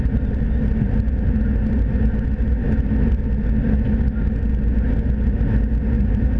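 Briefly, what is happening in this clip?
Steady drone of a John Deere S680 combine's 13.5-litre six-cylinder diesel and threshing machinery while harvesting corn, heard from inside the closed cab. Several steady tones sit over a heavy low rumble.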